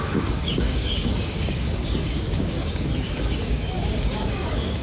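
Small birds chirping in short, repeated calls over a steady low outdoor rumble, with a few footsteps.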